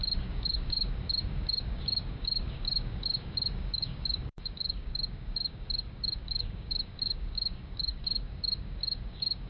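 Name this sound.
cricket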